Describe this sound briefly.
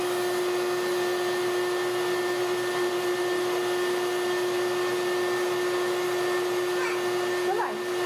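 Shop-Vac 6-gallon wet/dry vacuum running steadily, a loud continuous motor noise with a steady pitched whir.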